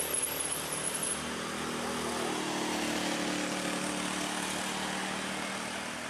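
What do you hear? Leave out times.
Traffic going by close at hand: a self-loader truck's diesel engine running, mixed with motorcycles and a car passing.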